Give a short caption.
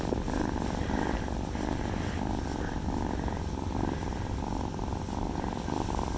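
Kitten purring softly and steadily, with a few faint clicks from being handled.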